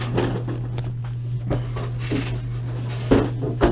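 Cardboard boxes of trading cards being handled and moved aside: scattered soft knocks and rustles, with two sharper knocks near the end, over a steady low hum.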